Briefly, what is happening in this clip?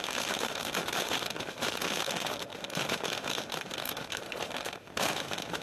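Specialized Stumpjumper mountain bike ridden over a dirt singletrack, picked up by a camera mounted on its frame: tyres on dirt and the bike rattling and clattering over bumps, with rushing air.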